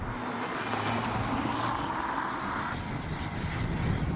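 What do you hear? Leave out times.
Mitsubishi Lancer Evolution rally car's turbocharged four-cylinder engine running hard as it drives past at speed.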